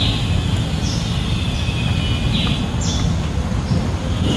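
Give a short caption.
Forest riverside ambience.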